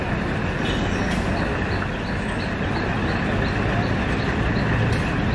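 Passenger train running with a steady rumble, with a light ticking about three or four times a second through the middle.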